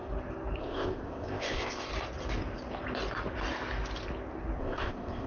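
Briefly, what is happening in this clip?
Handfuls of soaked rice dropped into a steel pot of boiling spiced water. Soft splashes and wet squishes come at irregular moments over a faint, steady low hum.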